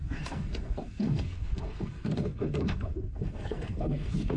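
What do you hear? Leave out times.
Steady low rumble of wind and water around a small drifting fishing boat. Scattered knocks and clatter come from gear being handled on the deck.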